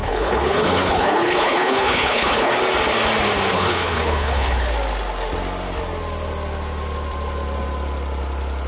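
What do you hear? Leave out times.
Renault Twingo 3's 0.9 TCe turbocharged three-cylinder engine running through an aftermarket Elia exhaust: idling steadily.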